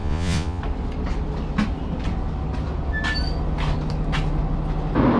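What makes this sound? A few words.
metro train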